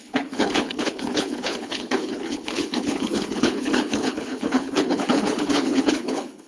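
Cardboard box of paper raffle tickets being shaken, a fast, continuous rattle of the tickets against the cardboard that stops about six and a half seconds in.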